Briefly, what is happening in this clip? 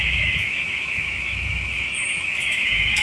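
Insects droning in a steady high chorus.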